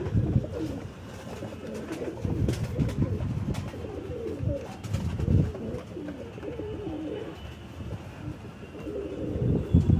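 Domestic pigeon cooing over and over: the courtship coo of a male displaying to a female, tail fanned and circling her.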